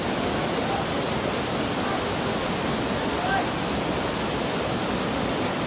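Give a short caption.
Floodwater rushing in a fast, churning torrent: a steady, dense rushing noise.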